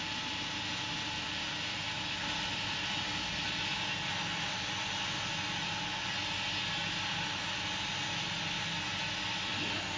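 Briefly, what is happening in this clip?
Longer Ray 5 20W diode laser engraver running an engraving job on stamp rubber: a steady mechanical whirring hiss with a faint steady whine.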